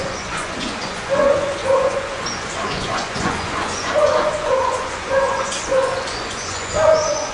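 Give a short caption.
A dog barking in short runs of a few barks.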